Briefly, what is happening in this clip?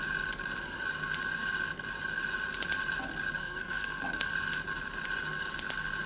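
A c. 1850 Barlow wheel spinning on battery current: irregular crackling clicks as its star-shaped spokes make and break contact with the mercury, over a steady high whine.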